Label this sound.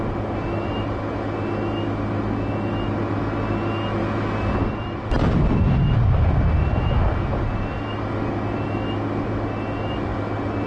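explosion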